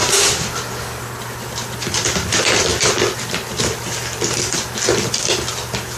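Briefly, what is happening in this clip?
A cat's paws and claws scrabbling and tapping on a hardwood floor as it chases and pounces.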